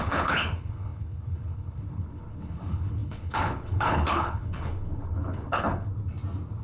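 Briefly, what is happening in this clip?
Stern Lightning pinball machine in play: about ten sharp mechanical knocks and clacks at irregular intervals, some in quick pairs, over a low steady hum.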